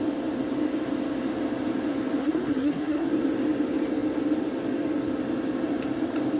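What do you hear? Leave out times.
Extractor fan of a bench-top spray booth running steadily: a low, even hum with a faint steady tone above it.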